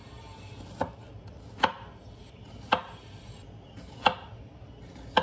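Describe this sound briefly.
Kitchen knife slicing strawberries on a wooden cutting board: a series of sharp knocks as the blade strikes the board, about seven of them, irregularly spaced.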